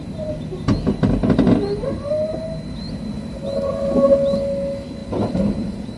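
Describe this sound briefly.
INKA battery tram prototype rolling slowly along the rails.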